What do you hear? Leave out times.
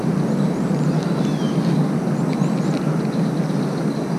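Outdoor ambience: a steady background hiss with a few faint, short, high bird chirps and a single faint click.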